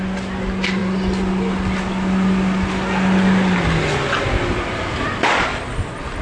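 A small car's engine running as the car drives slowly past, its low hum dropping in pitch just before the four-second mark. A single sharp bang about five and a half seconds in is the loudest sound.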